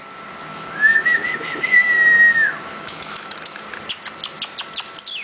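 Puppies whimpering and yelping in high-pitched, wavering cries, with one long steady high whine in the middle and a falling yelp near the end. A run of sharp clicks fills the last few seconds.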